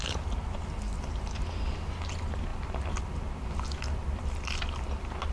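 Wet, sticky eating sounds close to the microphone: fingers mixing and pressing sauce-soaked rice with egg yolk on a plate, with scattered short sticky clicks, over a steady low hum.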